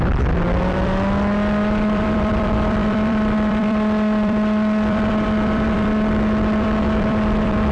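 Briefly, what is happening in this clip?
The AXN Floater Jet's electric motor and propeller, heard from on board.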